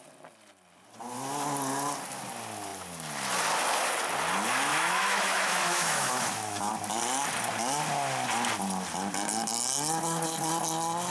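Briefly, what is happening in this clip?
Rally cars driven hard on a gravel slalom one after another, engines revving up and falling off again and again through the turns, with tyres skidding on loose gravel.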